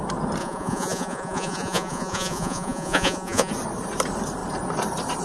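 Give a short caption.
Car driving slowly over a rough sandy trail, heard from inside the cabin: a steady engine and tyre rumble.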